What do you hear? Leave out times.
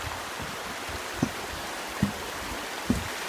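Steady rushing of a hill stream, with irregular low thuds under it.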